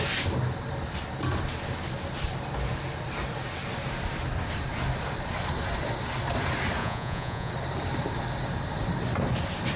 ul.Mazurska 44/46 Górna, Łódź, Polska - making vanilla pudding